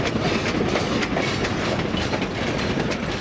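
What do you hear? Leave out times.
Empty narrow-gauge coal hoppers rolling past, wheels clicking over the rail joints.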